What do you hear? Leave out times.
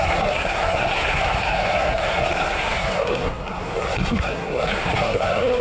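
RC4WD Bully 2 rock crawler's electric motor and drivetrain whining as it drives, the pitch rising and falling with the throttle.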